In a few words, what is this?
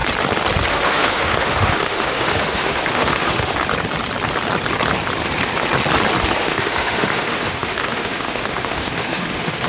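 rain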